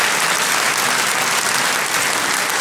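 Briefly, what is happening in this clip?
Concert audience applauding steadily.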